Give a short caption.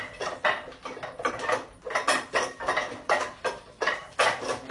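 Wooden Wing Chun dummy (mook yan jong) clacking as hands and forearms strike and slap its wooden arms.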